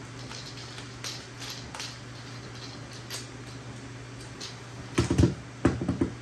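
Small metal clicks and ticks of a screwdriver turning screws into a metal hard-drive bracket. About five seconds in comes a louder cluster of knocks and rattles as the screwdriver and metal parts are handled on the table. A steady low hum runs underneath.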